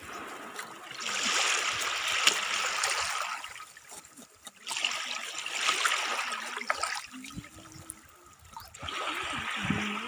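Shallow seawater sloshing and trickling in three surges of a few seconds each, with quieter gaps between.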